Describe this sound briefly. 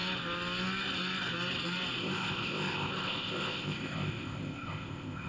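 Turbocharged Ski-Doo XM snowmobile's two-stroke engine, heard from the rider's seat: running at part throttle with its pitch rising and falling.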